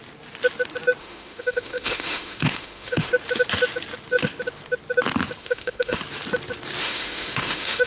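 Rutus Alter 71 metal detector beeping in runs of short, evenly spaced pips that stop and start as it sweeps over a target. Irregular sharp strikes of a hand tool chopping into stony soil come through the beeping.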